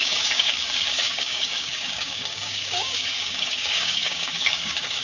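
Pieces of katla fish sizzling steadily as they fry in hot oil in an aluminium karahi, with a metal spatula clinking and scraping against the pan as the pieces are turned.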